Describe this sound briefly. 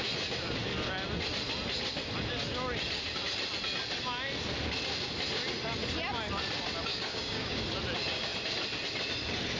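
Wheels of a BNSF intermodal train's trailer-carrying flatcars banging hard over a rail crossing diamond, a continuous loud rapid clatter of wheel impacts as the cars roll past.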